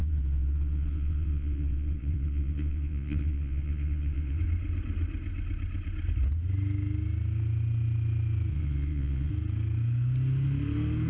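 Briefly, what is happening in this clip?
Vehicle engine running, heard from onboard while driving.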